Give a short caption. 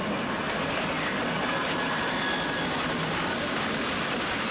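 2M62U twin-section diesel locomotive passing close by as it slows into a platform: its two-stroke diesel engines running and its wheels rolling over the rails, with faint high squeals from wheels or brakes.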